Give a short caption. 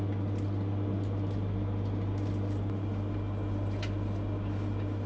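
Steady running noise inside a Tsubasa shinkansen: an even hum with a faint steady tone.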